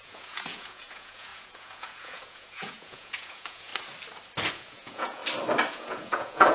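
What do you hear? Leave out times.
Small objects being handled at a table: rustling, a short sliding scrape and a louder swish.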